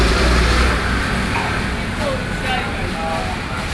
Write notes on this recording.
Trafficking buns sound, Sony PCM D50+ Soundman OKM II